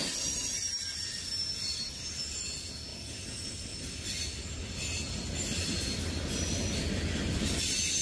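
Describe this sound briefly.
Freight cars of a CSX mixed freight train rolling past close by: a steady rumble of steel wheels on rail with rhythmic clicking, and high wheel squeal coming and going.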